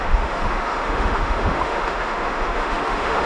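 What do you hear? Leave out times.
Shallow river water running fast over rocks, a steady rushing, with wind buffeting the microphone for about the first two-thirds.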